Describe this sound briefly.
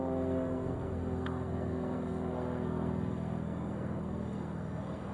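A Grob G115E trainer's four-cylinder piston engine and propeller passing low overhead.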